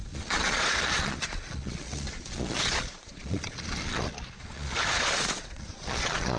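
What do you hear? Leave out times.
Skis hissing and scraping through soft snow in a run of turns.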